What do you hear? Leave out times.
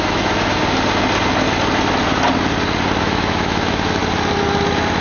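Dingo K9-3 mini skid steer's engine running steadily close by, together with the Ford 550 backhoe's engine powering the hydraulic drive of a Teagle Spiromix concrete mixer as the mixer discharges a batch of concrete into the loader's barrow.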